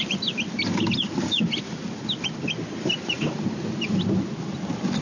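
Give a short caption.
Newborn chicks peeping.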